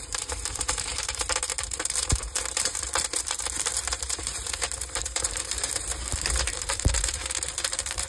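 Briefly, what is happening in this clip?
Dry straw and twigs crackling as they catch fire in the firebox of a clay bread oven.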